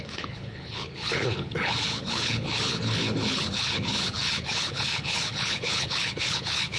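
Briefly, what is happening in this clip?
Flat sanding block rubbed back and forth by hand across the deck face of a three-cylinder Multicab cylinder head, resurfacing it.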